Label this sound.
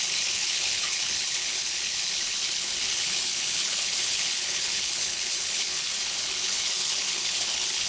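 sizzler plate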